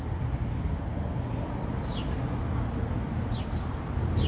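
A bird chirping outdoors: four short, high chirps, each falling slightly in pitch, spread over a few seconds, over a steady low rumble.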